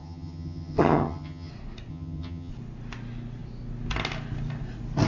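Small knocks and clicks of parts and tools being handled on a workbench while through-hole TRRS jacks are fitted and soldered to a keyboard circuit board. The loudest knock comes about a second in and rings briefly; lighter ones come near the start, past the middle and near the end, over a steady low hum.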